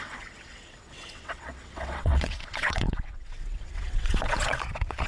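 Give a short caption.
Sea water sloshing and splashing against a camera that bobs at the surface and dips under it, with irregular sharp knocks throughout.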